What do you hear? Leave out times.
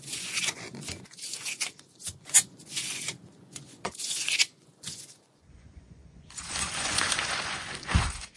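Slime being pressed and worked by hand, giving many short, irregular crackles and sticky pops.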